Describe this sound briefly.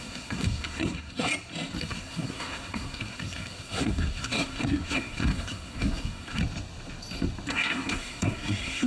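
Hands handling the plastic housing, fuel line and wiring of a partly assembled chainsaw: irregular clicks, knocks and rubbing of parts against one another.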